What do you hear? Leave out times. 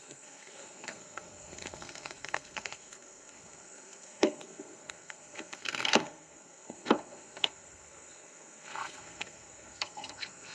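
Steady high-pitched insect buzz, with scattered clicks and rustles of canvas and poles as a rooftop tent's side awning is pulled out and set up.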